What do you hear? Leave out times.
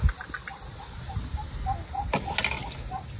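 Chickens clucking and chirping faintly over a steady low rumble, with a few sharp clicks.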